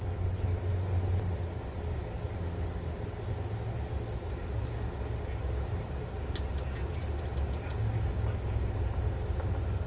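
A steady low rumble, with a quick run of about eight sharp clicks about six seconds in and one more click near the end.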